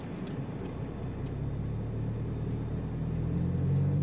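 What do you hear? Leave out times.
4x4 vehicle driving over sand dunes: a steady rumble with scattered clicks and rattles.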